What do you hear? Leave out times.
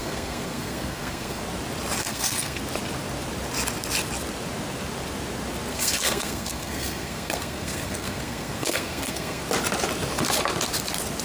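Wax-paper trading card pack wrappers being torn open and crinkled by hand.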